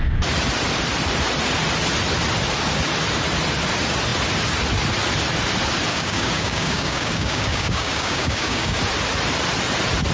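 Steady hiss of heavy tropical-storm rain and wind. Wind buffets the microphone briefly at the start and a few times near the end.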